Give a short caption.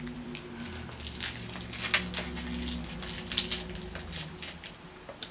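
Plastic twist wrapper of a root beer hard candy crinkling as it is unwrapped, a series of faint crackles and clicks.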